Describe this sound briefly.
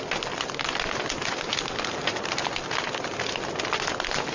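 Wood fire crackling in an open fireplace: irregular sharp pops and snaps over a faint hiss.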